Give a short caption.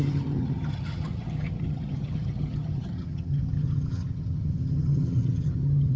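Four-wheel-drive engines working at low revs as the vehicles crawl over rock, the pitch rising and falling with the throttle.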